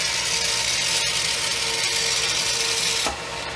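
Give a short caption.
Glassworking bench torch burning with a steady hiss over a low steady hum.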